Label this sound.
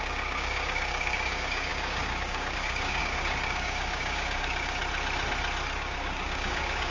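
car engine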